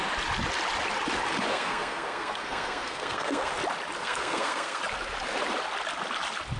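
Shallow seawater lapping and splashing at the shoreline, with a few short splashes and low wind rumbles on the microphone; it fades out near the end.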